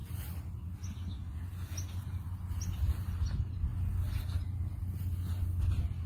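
Outdoor ambience: a steady low rumble with a few faint, short bird chirps scattered through it and some light knocks.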